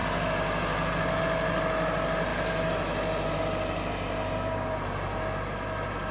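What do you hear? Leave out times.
Massey Ferguson 385 tractor's diesel engine running steadily while it pulls a laser land leveler bucket across the field, a deep hum with a steady whine over it.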